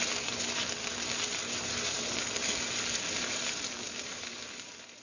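Minced garlic and ginger sizzling in hot oil in a Lodge 14-inch cast iron wok as they are stirred with a silicone spatula: a steady frying sizzle that fades out near the end.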